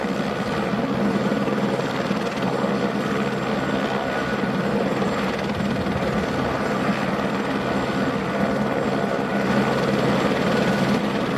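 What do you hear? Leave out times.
Airbus H125 (AS350 AStar) single-engine helicopter running with its rotors turning: the steady whine of its Safran Arriel 2D turboshaft mixed with main-rotor blade noise.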